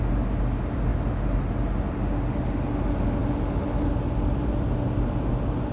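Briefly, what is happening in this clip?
Model Stirling engine driving a small tracked tank, running with a steady, continuous mechanical noise and a low hum.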